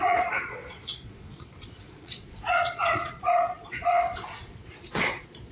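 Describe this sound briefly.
A dog barking in short, high-pitched barks.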